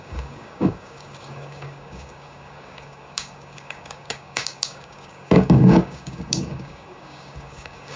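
Hands handling a handheld CB radio and its programming cable: scattered small clicks and scrapes, with a louder short knock-like burst a little past the middle.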